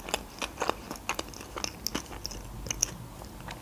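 A mouthful of sushi roll being chewed close to the microphone: a run of small, irregular wet clicks and crackles from the mouth.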